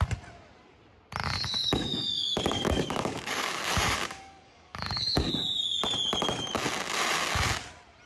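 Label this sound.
fireworks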